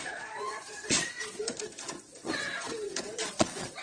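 Dry split cane strips clicking and rustling as they are woven through the spokes of a basket, with a few sharper clicks. Birds call in the background.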